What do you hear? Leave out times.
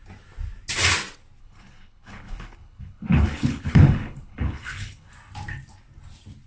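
Bath water splashing and sloshing in several separate bursts as a plastic motorcycle airbox is dunked and swished around in a bathtub of water.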